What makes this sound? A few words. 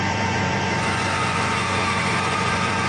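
lathe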